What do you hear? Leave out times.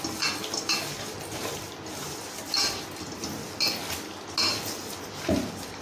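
Raw chicken pieces being mixed by hand with spices in a stainless-steel bowl to marinate them.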